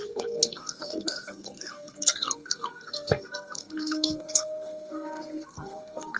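Close-up eating sounds: wet chewing and lip smacks, with scattered soft clicks as fingers pick rice and chicken off banana leaves.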